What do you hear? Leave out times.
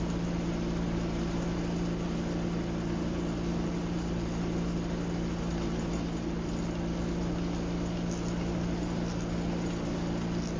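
Aerolite 103 ultralight's engine and propeller running at a steady, unchanging taxi power, heard close from the open cockpit.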